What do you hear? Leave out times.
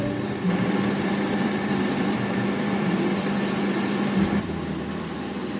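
Airbrush hissing as it sprays paint onto a small plastic model part.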